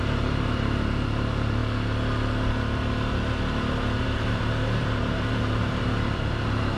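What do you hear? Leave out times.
Motorcycle engine running at low speed, heard from the rider's own bike, its pitch rising and falling with the throttle.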